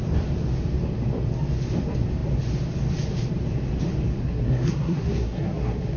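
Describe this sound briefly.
Running noise of a moving electric passenger train heard inside the cabin: a steady low rumble of wheels on rail with a faint steady hum.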